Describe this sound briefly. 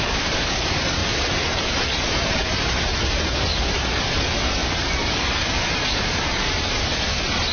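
A steady, even hiss, brightest in the upper range, with scattered faint ticks.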